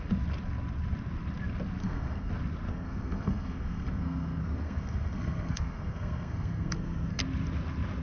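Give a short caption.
Low steady hum of the kayak's electric trolling motor, with water moving against the hull.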